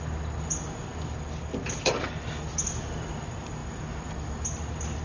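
Steady high-pitched background trill that swells briefly every second or so, with a steady low hum beneath it and a faint click about one and a half seconds in.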